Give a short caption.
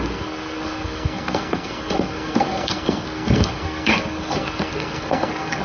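Rusty metal parts of a graphics card cooler (fan shroud, heatsink fins and bracket) clinking and knocking as they are handled and pulled apart on a wooden table.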